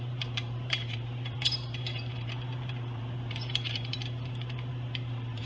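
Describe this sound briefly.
Metal parts of a windshield-setting tool's roller platform and slide being handled: scattered light clicks and rattles at irregular moments.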